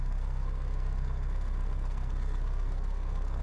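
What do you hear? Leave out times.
Piper Cherokee PA-28-140's four-cylinder Lycoming engine and propeller running steadily at low power, heard from inside the cockpit during the landing roll-out.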